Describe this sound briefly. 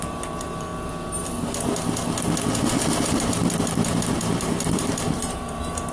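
Sewing machine stitching free-motion embroidery in a hoop, running in two spells.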